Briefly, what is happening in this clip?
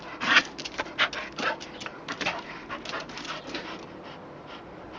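An excited dog panting rapidly in short, quick breaths.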